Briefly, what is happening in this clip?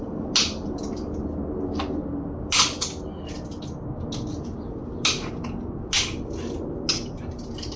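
A socket wrench working bolts on a bare engine block, giving sharp metal clicks and clinks at irregular moments, about half a dozen, over a steady low hum.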